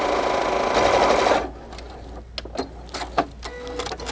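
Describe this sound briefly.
Janome computerized sewing machine topstitching along the edge of a fabric tote-bag handle, running in short runs with brief stops between them.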